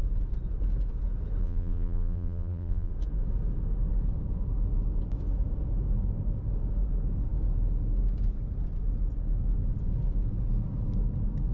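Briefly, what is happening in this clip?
A car driving along a road: a steady rumble of engine and tyre noise, with a few faint ticks.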